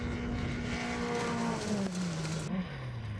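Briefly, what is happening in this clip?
Historic rally car engines at high revs on a stage: one note held steady for long stretches.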